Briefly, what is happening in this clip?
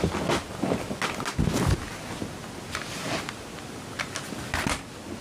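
Plastic disc cases being handled.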